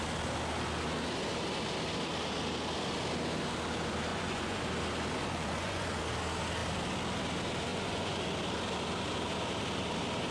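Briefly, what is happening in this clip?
Cabin noise of a Cessna 150 in flight: the steady low drone of its four-cylinder Continental O-200 engine and propeller under a constant rush of air.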